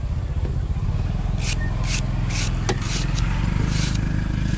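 A small knife shaving thin slices off an unripe green banana, a series of quick scraping cuts about two a second starting about one and a half seconds in, over a steady low rumble.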